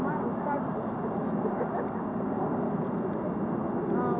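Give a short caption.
Indistinct overlapping chatter of several people talking at once, steady throughout.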